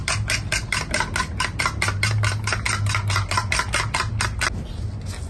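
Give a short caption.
An egg being beaten with a utensil in a small plastic bowl.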